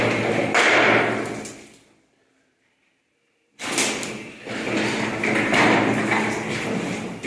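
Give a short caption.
Plaster being scraped and rubbed by hand on a ceiling moulding, with a few sharp knocks. The sound comes in short stretches broken by abrupt silences.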